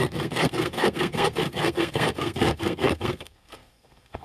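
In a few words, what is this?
scraping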